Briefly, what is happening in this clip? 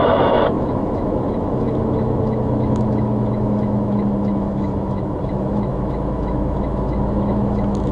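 A semi truck's engine, heard from inside the cab as the truck slows.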